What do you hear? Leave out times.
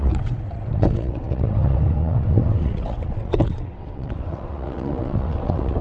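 Pro scooter wheels rolling over concrete, a steady rumble with a few sharp clacks as the wheels and deck hit cracks and joints.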